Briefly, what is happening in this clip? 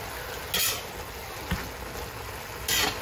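Spinach sizzling in a stainless steel frying pan, with a metal utensil clinking and scraping against the pan in scattered strokes as it is stirred.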